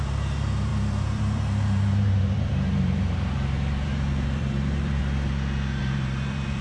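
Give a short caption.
Kubota BX23S tractor-loader-backhoe's three-cylinder diesel engine running steadily while the backhoe digs a trench.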